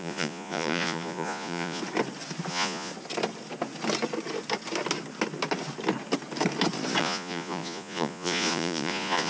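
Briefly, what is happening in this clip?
Hands handling wiring and plastic trim inside an opened car dashboard.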